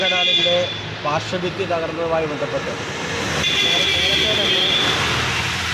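Road traffic passing close by, a vehicle engine running, with a horn sounding for about a second around three and a half seconds in, under a man's speech.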